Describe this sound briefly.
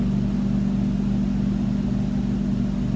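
A steady low hum throughout.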